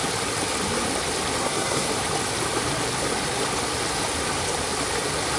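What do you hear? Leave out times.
Water rushing steadily over the rocks of a small waterfall cascade and down a shallow stream.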